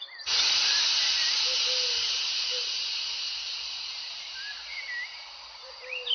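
Steam locomotive hissing steam: a sudden hiss about half a second in that slowly fades away as the engine stands in steam. Birds chirp faintly throughout.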